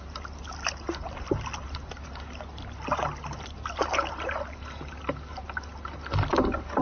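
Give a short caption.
Fishing net hauled by hand over the side of a wooden boat: water splashing and dripping off the net, with short knocks against the hull.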